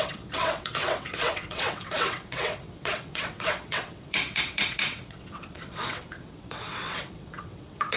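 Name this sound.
strainer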